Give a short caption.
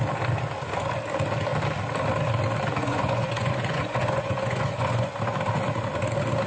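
Electric hand mixer running steadily as it beats chunks of butter into a beaten egg and sugar mixture.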